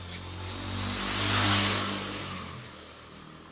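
A motor vehicle passing by, its engine and road noise rising to a peak about one and a half seconds in and then fading away.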